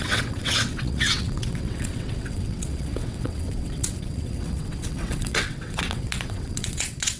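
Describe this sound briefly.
Seafood shells being cracked and pulled apart by hand while eating: sharp cracks and snaps that come in clusters, over a steady low hum.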